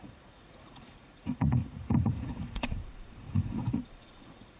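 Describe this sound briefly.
Kayak paddle strokes in flat water: the blade dipping and splashing.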